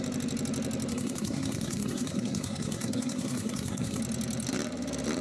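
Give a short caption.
Formula racing car's engine running loud and steady at idle.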